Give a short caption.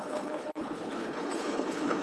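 Car assembly-line machinery running with a steady hum and a steady tone.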